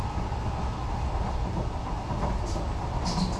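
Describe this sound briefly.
Singapore MRT North South Line train running between stations, heard from inside the carriage: a steady rumble of wheels and motors.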